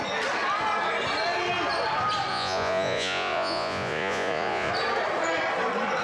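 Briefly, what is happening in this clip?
A basketball being dribbled on a hardwood gym floor during game play, under a steady background of crowd chatter that carries in the gym.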